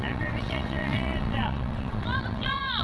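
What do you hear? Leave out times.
A steady low rumble and hum, with high-pitched shouts and calls from players and spectators.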